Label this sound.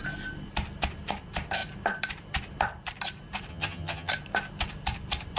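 mortar and pestle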